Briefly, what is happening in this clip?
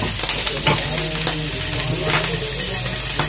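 Whole mackerel sizzling and crackling in a stainless steel Saladmaster skillet, with scattered small clicks and scrapes of tongs and a spatula working the fish.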